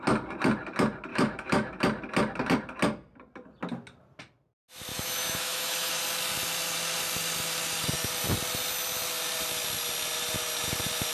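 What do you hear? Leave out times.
Slide hammer of a spotter dent puller, its tip welded to a dented steel rocker panel, knocked back in two quick series of sharp metallic knocks to pull the dent out.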